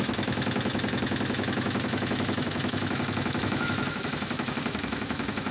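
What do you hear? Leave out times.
Von Hotpoint top-loading washing machine's drum spinning at high speed with the lid open.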